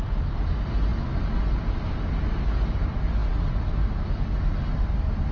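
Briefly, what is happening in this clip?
A car driving slowly through town traffic, heard from inside its cabin: a steady low rumble with no sudden events.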